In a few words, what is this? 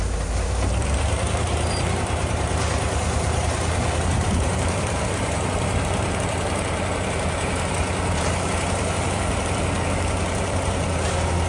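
diesel engine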